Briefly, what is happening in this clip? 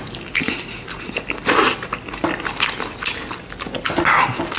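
Close-miked biting and chewing of a pork knuckle eaten by hand off the bone: irregular mouth smacks and clicks.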